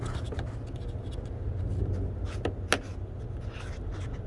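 Red plastic trim-clip removal tool being worked under a plastic retainer clip on a truck's air box, scraping with faint ticks and two sharper clicks close together about three seconds in.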